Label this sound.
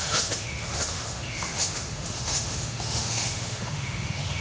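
animal call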